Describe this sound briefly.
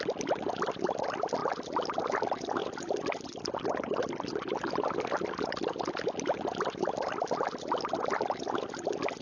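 Liquid bubbling and splashing steadily: a dense, unbroken stream of small pops and splashes.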